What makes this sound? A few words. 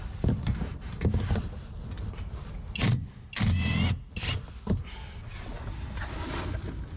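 impact gun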